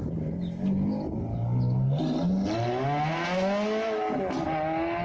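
Ferrari F430's V8 accelerating hard away under full throttle, its note climbing in pitch twice with a drop at each upshift, the second one near the end.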